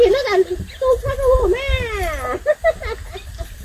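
Short human vocal sounds, then one long call about two seconds in that falls steadily in pitch.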